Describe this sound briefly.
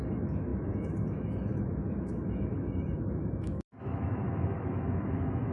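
Steady road and engine noise inside a moving car's cabin at motorway speed.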